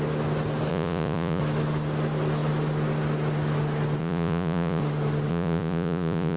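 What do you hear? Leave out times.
Jet ski engine running at a steady cruising speed over a rushing hiss.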